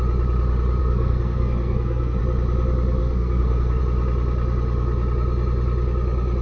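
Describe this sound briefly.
A fishing boat's engine running steadily at an even speed, a constant low drone.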